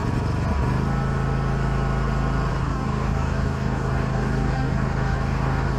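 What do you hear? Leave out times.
Scag Tiger Cub zero-turn mower's engine running while the mower is driven.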